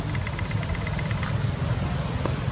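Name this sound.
ambience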